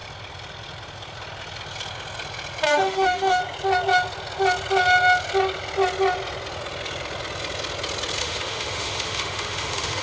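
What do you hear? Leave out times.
A diesel-hauled train approaching.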